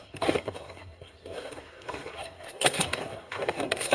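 Wrapping paper rustling and crinkling as a gift box is wrapped by hand, in short scattered bursts, with a sharper crinkle about three seconds in.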